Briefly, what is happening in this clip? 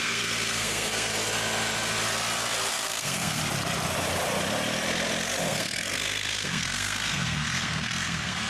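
Kawasaki Brute Force 650 ATV's V-twin engine, freshly rebuilt, running under way as the quad is ridden.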